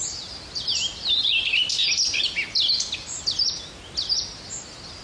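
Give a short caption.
Songbird singing.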